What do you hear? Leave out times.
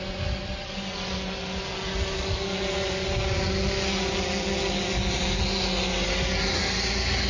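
Small quadcopter drone's propellers humming in several steady tones, their pitch shifting up and down as it manoeuvres.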